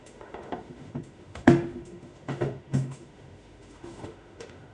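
Mustard seeds popping in hot oil in a small steel tempering pan during a tadka: scattered sharp crackles and clicks at irregular intervals, with one louder crack about one and a half seconds in.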